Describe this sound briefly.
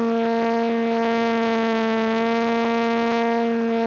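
Electric motor and propeller of a ParkZone T-28 Trojan RC plane, heard from its onboard camera.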